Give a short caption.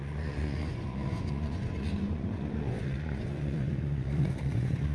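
Motocross dirt bike engines revving up and down as riders pass along the track, the engine notes rising and falling over and over.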